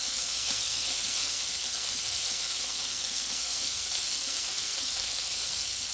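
Hamburger patties frying in their own grease on a Blackstone flat-top griddle: a steady sizzle.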